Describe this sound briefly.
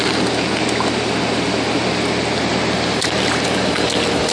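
Toddler's boots stepping and splashing lightly in a shallow puddle on gravel: a few small splashes and clicks over a steady low hum and hiss.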